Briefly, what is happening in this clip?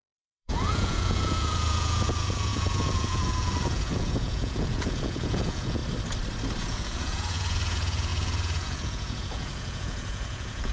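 Kawasaki Versys-X 300 motorcycle's parallel-twin engine running under way.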